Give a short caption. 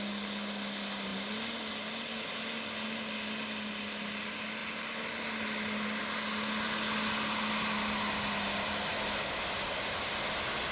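Turbocharged pulling tractor engine at full power on a pull.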